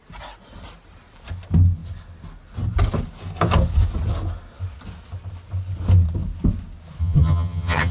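Irregular knocks and thumps, a handful of them louder, as a length of steel angle is shifted about and set against a classic Mini's floor and cross member.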